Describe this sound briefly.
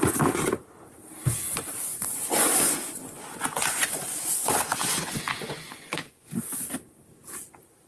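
Paper instruction booklet being handled and leafed through, its pages turning and rustling.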